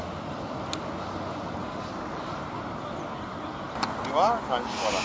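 Steady rumble of an electric suburban train running along the track. A person laughs briefly near the end.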